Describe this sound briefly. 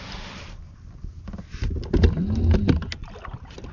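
Knocks and handling noise on an inflatable boat as the anglers move on it.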